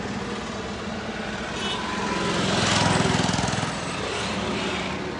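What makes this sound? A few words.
traffic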